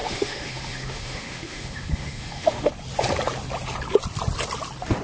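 Handling noise from a freshly landed snakehead and the tackle: scattered clicks, knocks and short rubbing squeaks as the fish is gripped and unhooked, over a low steady hum.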